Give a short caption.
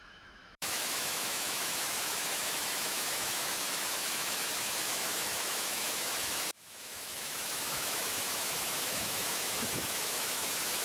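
Loud, even hiss like white noise or static.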